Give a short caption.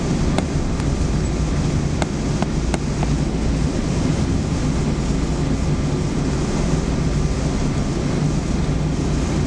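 Steady low cabin rumble of a Boeing 777-200ER taxiing, with engine and airframe noise heard from inside the passenger cabin.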